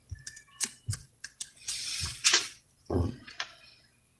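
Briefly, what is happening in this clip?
Screwdriver working the screws out of a steam iron's plastic housing: many faint, irregular clicks and scrapes of the metal tip in the screw heads and against the plastic, with the tool tapping the casing as it is lifted out and set back in.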